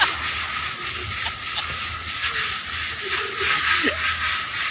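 Sandpaper rubbed by hand back and forth over a wall: a continuous, scratchy rasp with a faint regular pulse of strokes.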